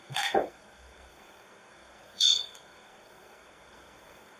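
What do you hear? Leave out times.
Wooden honey dipper mashing sliced strawberries with sugar in a glass jug.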